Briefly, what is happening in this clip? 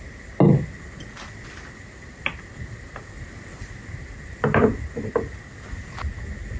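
Aerosol spray paint can hissing: one long loud burst.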